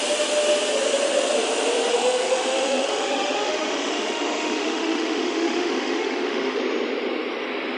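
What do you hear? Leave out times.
Madrid Metro electric train pulling out of the station.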